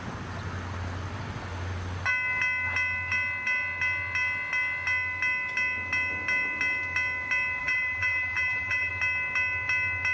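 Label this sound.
crossing bell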